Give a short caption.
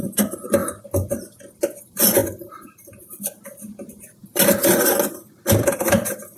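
Kitchen sink basket strainer nut being spun by hand up the strainer's threaded body: quiet, irregular scraping and clicking of the threads, with a few longer rasps late on.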